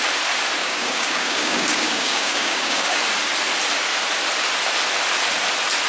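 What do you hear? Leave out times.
Steady rain falling on a flooded paved surface, with single drops ticking sharply now and then.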